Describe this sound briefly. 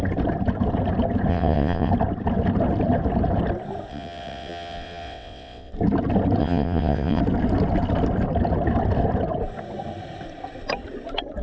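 A scuba diver breathing through a regulator underwater. Short hissing inhalations alternate with long, loud rumbling bursts of exhaust bubbles, about four breaths in all.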